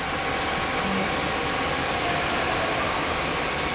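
Steady drone of running machinery: an even hiss with a faint steady hum on top, unchanging throughout.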